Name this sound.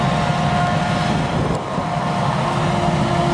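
forage harvester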